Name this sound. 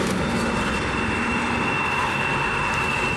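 steam whistle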